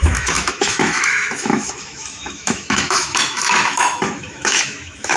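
Wire whisk beating egg whites in a stainless steel bowl as powdered sugar is added, the wires clinking and tapping irregularly against the metal.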